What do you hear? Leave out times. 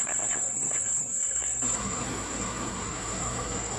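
Night crickets trilling steadily, with a few soft knocks.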